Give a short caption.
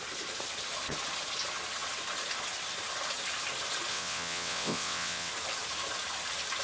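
Steady hiss of wet snow falling onto wet pavement, with three sharp single taps spread through it.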